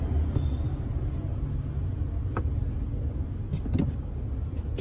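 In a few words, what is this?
traffic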